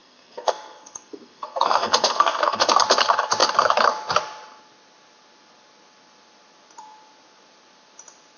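Typing on a computer keyboard: a quick run of key presses lasting about three seconds, with a single click shortly before it and two faint clicks near the end.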